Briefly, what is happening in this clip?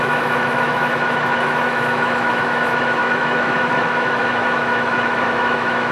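PM1660 manual engine lathe running steadily at 600 RPM, a constant hum with a gear whine, while a carbide insert takes a turning cut on a 6061 aluminum bar.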